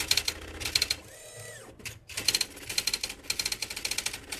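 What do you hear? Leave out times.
Impact printer printing a line of ASCII art: rapid, steady clacking of the print head as it strikes along the line, over a low motor hum.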